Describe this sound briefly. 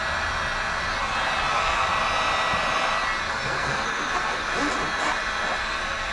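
Heat gun blowing steadily, a constant airy hiss with a thin motor whine, warming paint protection film so it turns tacky and stretches around the bumper's corners.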